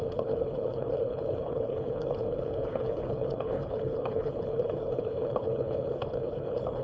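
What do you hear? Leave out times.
A bicycle pulling away from a stop.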